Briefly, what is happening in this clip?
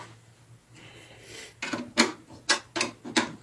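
Small wrench working the lock nuts that hold a car window-lift motor to a mini mill power-feed bracket. It gives a run of sharp metallic clicks, singly and in small clusters, spaced irregularly.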